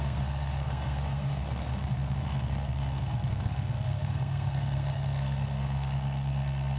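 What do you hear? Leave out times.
Loud, steady low drone with a dense, engine-like hum.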